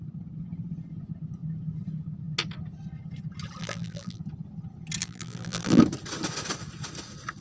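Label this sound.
fish splashing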